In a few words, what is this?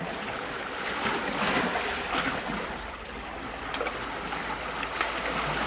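ocean waves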